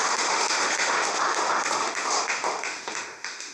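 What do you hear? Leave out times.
A small group of people applauding.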